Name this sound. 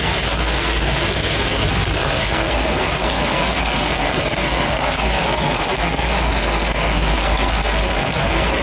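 frying food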